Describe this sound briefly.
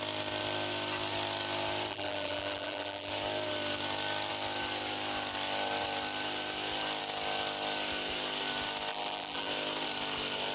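Small petrol engine of an outdoor power tool running steadily at high speed, with a constant rushing hiss over its hum.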